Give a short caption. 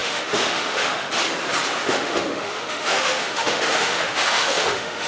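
Steel dishes clattering without pause as they are tossed, stacked and washed, with many sharp metallic clanks overlapping in a loud din.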